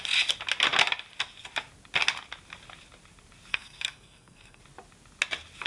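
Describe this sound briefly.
Paper pages of a notebook being handled, turned and pressed flat by hand: crisp rustles and flaps in irregular short bursts.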